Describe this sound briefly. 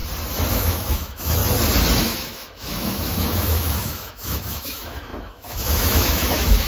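Extra-wide paint roller on an extension pole rolling paint onto a wall.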